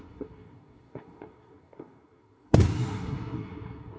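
Fireworks going off across a city: a scattering of sharp bangs, then one much louder bang near the end whose echo rolls and fades away slowly.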